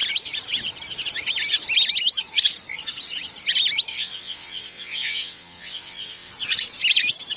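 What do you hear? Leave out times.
Wild duck calls.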